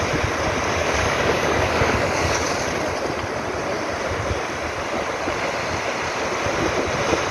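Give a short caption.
Sea waves surging into a narrow rocky inlet and washing back over the rocks.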